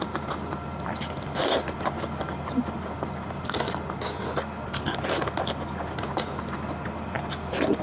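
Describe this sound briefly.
Close-miked eating of boiled blue crab: chewing.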